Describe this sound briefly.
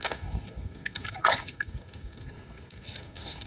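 A hand and arm squelching and groping in wet mud and muddy water in a dug hole, with scattered wet sucking clicks and smacks.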